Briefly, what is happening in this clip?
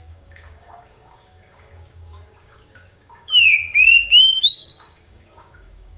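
Male Oriental magpie-robin singing.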